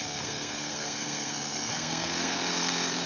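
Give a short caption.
Electric propeller sled's motor and propeller whirring steadily, its pitch climbing and sinking several times as the sled speeds up and slows down.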